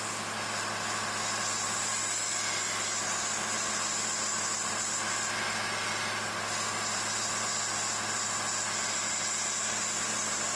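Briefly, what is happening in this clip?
A 1x30 belt grinder fitted with a leather honing belt, running steadily.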